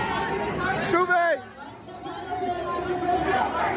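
People talking and chatting close by, with indistinct voices throughout; the sound drops out briefly at the very start.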